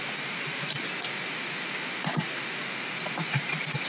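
Scattered clicks of a computer mouse and keyboard. There is a sharper click about two and a half seconds in, then a quick run of small clicks near the end.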